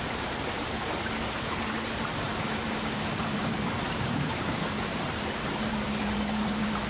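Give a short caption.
A chorus of insects giving a steady, high, fast-pulsing trill in summer woodland.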